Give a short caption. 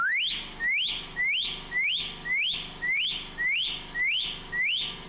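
Blue-crowned hanging parrot giving thin, very high tsit calls, singly and in quick runs, with a brief buzzy chatter.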